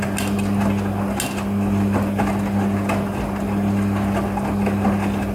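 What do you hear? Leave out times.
Midea front-loading washing machine turning its drum during the wash phase: a steady motor hum, with scattered sharp clicks as the laundry tumbles against the drum.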